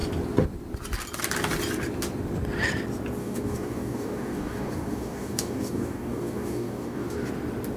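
Hands handling plastic barbed pipe fittings and a roll of Teflon tape: scattered light clicks and scrapes over a steady low hum.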